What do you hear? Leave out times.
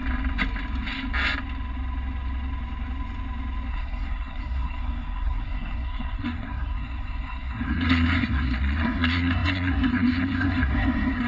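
Polaris RZR side-by-side under way on sand: a steady engine drone with a hiss of wind and rattles through the open cab.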